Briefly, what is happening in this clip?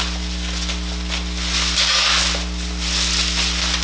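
Plastic packaging and bubble wrap crinkling and rustling in several short bursts as a parcel of comic books is pulled open, over a steady low electrical hum.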